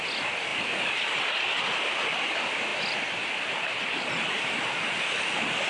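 Steady wash of surf along the shore, with a few faint, brief high chirps from sand martins at their nest burrow.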